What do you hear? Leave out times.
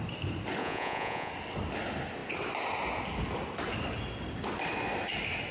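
A squash rally: the ball is struck by rackets and slaps off the walls in a string of sharp hits, each ringing in the enclosed court. Short squeaks of court shoes on the wooden floor come between the hits.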